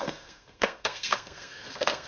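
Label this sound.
objects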